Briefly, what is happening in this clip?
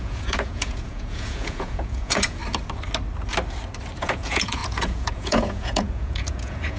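Irregular clicks and light rattling of plastic and wire as an old, crumbling fuel-injection wiring harness is worked loose by hand, over a steady low rumble.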